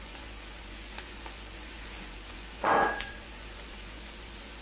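Chopped onion and garlic sizzling gently in olive oil in a frying pan, a steady hiss. About three seconds in there is one loud knock with a short ring.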